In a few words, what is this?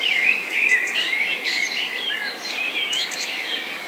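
birds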